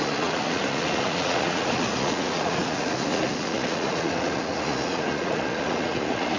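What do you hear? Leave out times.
Freight cars of a manifest train rolling past at close range: a loud, steady rumble and rattle of steel wheels on the rails as autoracks, boxcars and tank cars go by.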